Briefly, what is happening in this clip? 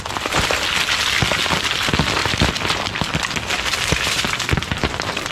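Dense crackling and pattering of ice, like rain: ice shedding from ice-coated trees and shrubs, mixed with crunching footsteps on icy ground.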